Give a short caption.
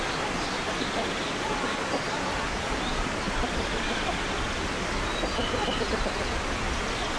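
Farmyard ambience.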